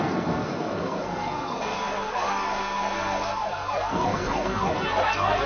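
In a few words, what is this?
siren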